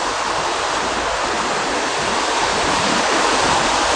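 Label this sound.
rain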